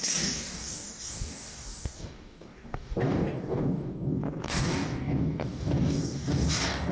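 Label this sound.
footsteps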